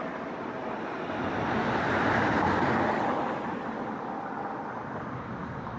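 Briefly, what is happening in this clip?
Cars passing on the street one after another.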